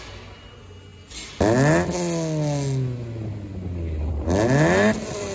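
Toyota Corolla's 4A-FE four-cylinder engine heard at the exhaust, idling and then blipped twice, each rev climbing quickly and falling slowly back. This is the original exhaust with its aftermarket back box, a zingy tone that dies out as the revs go higher.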